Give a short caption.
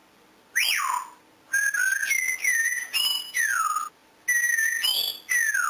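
African grey parrot whistling a rapid string of short whistles: some slide down in pitch, others hold a single note, with short gaps between them.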